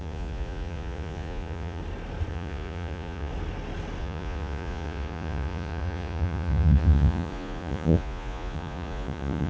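New Holland combine harvester's engine running steadily nearby, with gusts of wind buffeting the microphone about six and a half seconds in and again near the end.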